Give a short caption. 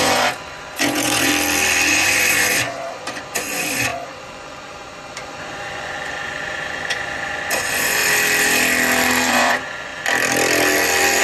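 Wood lathe spinning a small bark-covered blank at about 2,500 rpm while a spindle gouge cuts it between centres, roughing the bark away: a loud, continuous cutting noise.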